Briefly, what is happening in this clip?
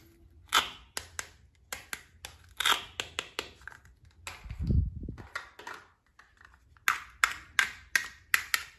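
Plastic toy knife cutting through velcro-joined toy fruits and vegetables, the velcro tearing apart in clusters of crackly rasps, with clicks and taps of plastic pieces against each other.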